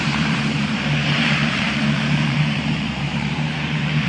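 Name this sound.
drone engine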